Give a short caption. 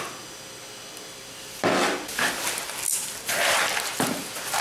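Bare hands mixing and squeezing a crumbly tapioca-starch, milk and egg dough in a plastic bowl.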